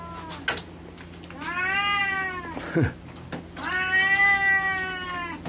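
Cat meowing three times: a short meow, then two long drawn-out ones, the pitch rising and falling in each. A single sharp knock comes between the second and third meows and is the loudest sound.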